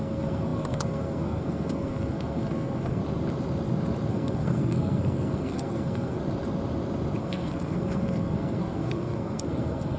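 Two cats eating dry kibble from plastic trays, with faint scattered crunching clicks of chewing. Under it a steady low rumble and a thin steady hum run throughout.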